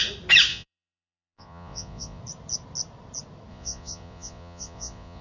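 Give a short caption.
Monk parakeets calling at the nest: a few scattered chirps.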